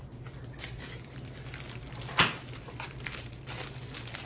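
Clear plastic bag crinkling softly as it is handled, with one sharper, louder crackle about halfway through.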